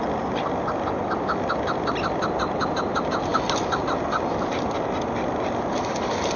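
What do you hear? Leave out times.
Chukar partridge calling.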